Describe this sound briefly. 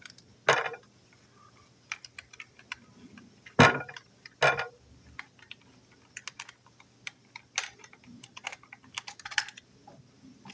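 Parts of a toy Spencer locomotive clicking and knocking as they are handled and fitted back together: irregular taps and small clicks.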